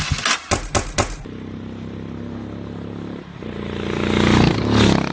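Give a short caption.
Harley-Davidson X440's single-cylinder engine and exhaust.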